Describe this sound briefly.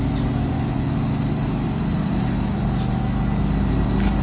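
A steady low motor hum, like an engine running, with a few faint clicks over it.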